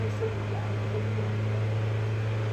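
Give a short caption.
Hyundai Sonata four-cylinder engine revved up just before and held at a steady raised speed, a constant hum. The throttle is held to push more coolant through a radiator that the mechanic judges clogged with rust, the cause of the overheating.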